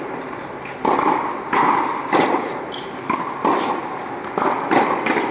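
Tennis ball struck by rackets and bouncing on an indoor hard court, a string of sharp pops roughly every half second to second, each with a short echo off the hall.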